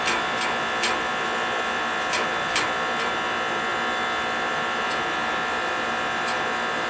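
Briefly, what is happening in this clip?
A steady machine whine made of many fixed tones, like a small electric motor running, with about a dozen short clicks and knocks scattered through it.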